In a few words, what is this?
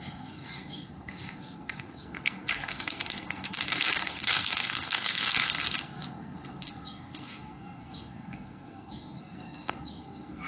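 spoon on plate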